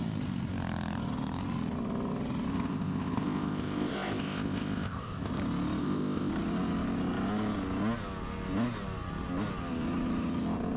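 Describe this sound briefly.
Dirt bike engine being ridden hard, its pitch rising and dropping again and again as it revs up and shifts gears.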